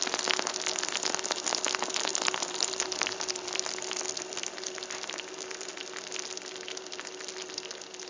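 Hot, cheesy filling of a just-baked chicken pot pie sizzling and crackling with many small pops, dying down gradually. A faint steady hum runs underneath.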